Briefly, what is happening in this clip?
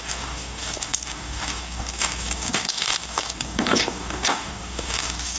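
Scattered clicks, taps and light rattles of a car's door latch, handle and keys being worked.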